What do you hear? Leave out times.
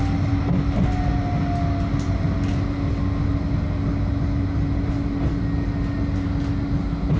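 Bombardier Flexity 2 tram running along the track, heard from inside the car.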